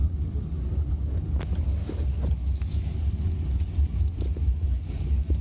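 Cabin noise of an Airbus A380-800 taxiing: a steady low rumble from its four Engine Alliance GP7270 engines at taxi power and the rolling airframe, heard through the cabin wall. A few light knocks come about one and a half seconds in.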